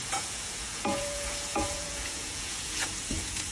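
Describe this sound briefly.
Wooden spatula stirring flour into frying onions and peppers in a nonstick pan: a steady low sizzle under a series of short knocks and scrapes of the spatula against the pan. The flour is being fried with the vegetables to thicken the sauce.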